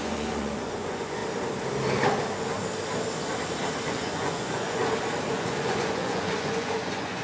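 Electric streetcar rolling past on steel rails, a steady rumble and hum with a single knock about two seconds in, fading as it moves away near the end.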